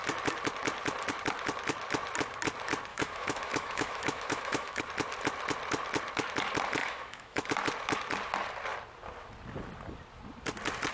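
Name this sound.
paintball gun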